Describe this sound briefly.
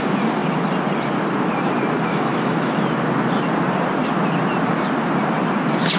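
Steady outdoor background noise.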